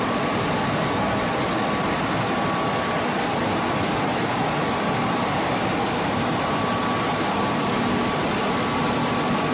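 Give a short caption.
Hydraulic spindle veneer lathe running as it peels a log into a continuous sheet of face veneer.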